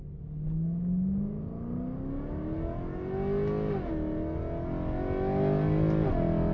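BMW E93 M3's 4.0-litre V8, with an aftermarket valved exhaust (double X-pipe and resonators) and its valves open, accelerating hard. Its pitch climbs steeply through the gears, with two quick upshifts, and it lifts off near the end. Heard from inside the cabin with the hardtop up.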